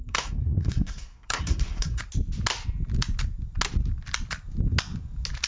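BB gun shots fired rapidly and irregularly, about three or four pops a second, with BBs hitting a paper target. A steady low rumble runs underneath.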